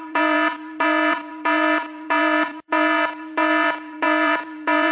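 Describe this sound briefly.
Phone alarm going off.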